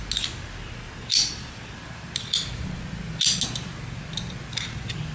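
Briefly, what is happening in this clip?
Blind-box packaging being handled and opened.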